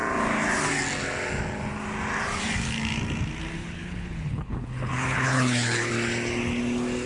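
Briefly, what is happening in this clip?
Sports and track cars accelerating hard past one after another, engines revving up and dropping in pitch at each upshift, each pass-by swelling with a rush of noise.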